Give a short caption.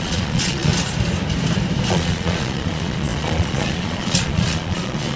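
Empty container flat wagons of a freight train rolling past: a steady low rumble of wheels on rail with frequent sharp clicks and clanks as the wheels cross rail joints and the unladen wagons rattle.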